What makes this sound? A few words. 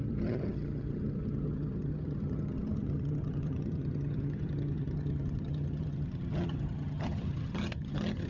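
ATV engine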